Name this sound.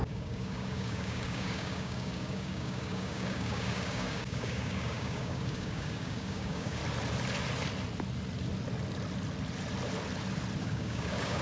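sea waves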